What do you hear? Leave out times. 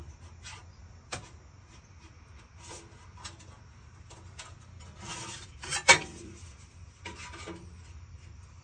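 Sheet metal handled and bent by hand: scattered knocks, clanks and rubbing of the thin metal.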